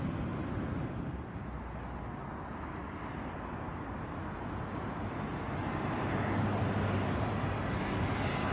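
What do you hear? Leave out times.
Jet airliner on approach passing low overhead.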